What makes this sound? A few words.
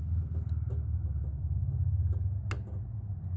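hand tools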